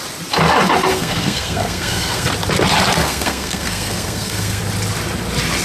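A vehicle engine idling with a steady low hum. Over it come two louder rushing whooshes, about a second in and about three seconds in, as an African elephant blows dust from its trunk while dust-bathing.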